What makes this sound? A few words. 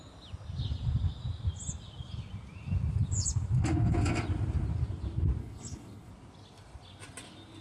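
camping stove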